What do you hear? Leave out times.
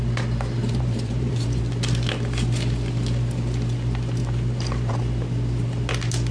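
Hands squeezing and crushing soft reformed chalk and magnesium gym chalk blocks into powder in a plastic basin. Irregular crunches and crumbles sound as the blocks break.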